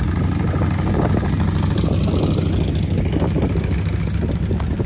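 Motorcycle engine running steadily at low speed, close to the microphone.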